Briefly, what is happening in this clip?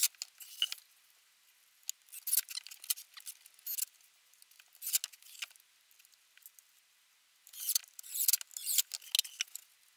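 Short offcuts of thermo-treated wooden sauna panel being handled and set in place around a wooden box frame: irregular light clacks, taps and scrapes of wood on wood, in quick clusters with brief pauses.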